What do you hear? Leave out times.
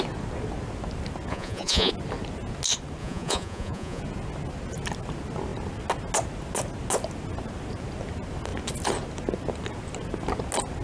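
Close-up mouth sounds of eating a chocolate umbrella on its plastic stick: irregular wet clicks, smacks and sucking at the lips.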